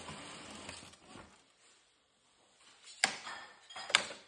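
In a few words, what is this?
droid motor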